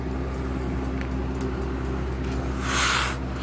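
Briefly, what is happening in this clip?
Seth Thomas Legacy 3W mechanical clock ticking steadily over a steady low hum.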